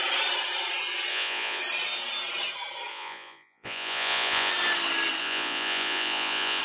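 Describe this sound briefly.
Power tools working wood in several abruptly cut segments.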